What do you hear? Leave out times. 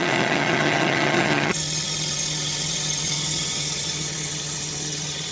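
Haas TM-2 CNC mill running.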